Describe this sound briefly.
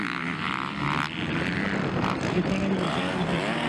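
Several MX1 motocross bikes racing, their engines revving up and down over and over as riders throttle into and off the jumps.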